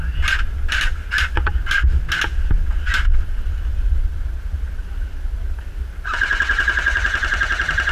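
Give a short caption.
Airsoft guns firing, muffled by a waterproof camera housing.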